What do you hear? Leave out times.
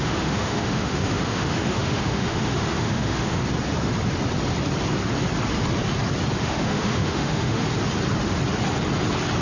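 Mountain stream rushing over boulders in foaming white-water rapids: a loud, steady rush of water.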